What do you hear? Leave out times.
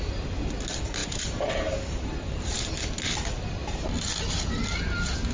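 Hilsa fish being scaled and cut on a bonti, the curved upright kitchen blade: faint irregular scraping clicks as the fish is drawn across the edge.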